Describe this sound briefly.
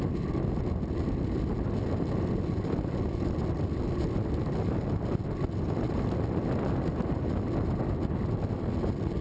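Wind buffeting the microphone of a camera on a moving road bicycle, heard as a steady, loud, low rumble that never lets up.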